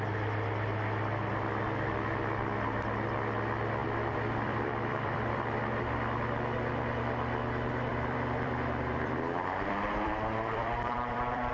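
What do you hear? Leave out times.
Autogyro's engine and pusher propeller running steadily.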